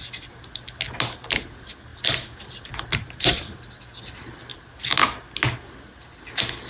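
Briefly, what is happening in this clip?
About eight sharp clicks at irregular intervals from an N-scale snap-switch turnout being thrown back and forth with its push-button controller. Each throw is fired by the discharge of a single capacitor, and the switch is working.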